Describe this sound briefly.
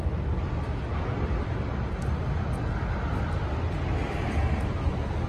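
City street traffic: a steady low rumble of engines and tyres.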